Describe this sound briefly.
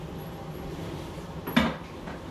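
Knocks and clunks of a faucet supply hose and its fittings handled against a plastic utility sink tub and faucet deck.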